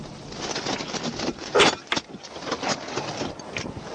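A string of sharp knocks and rustles close to the microphone, the loudest about two seconds in, over a low steady traffic hum.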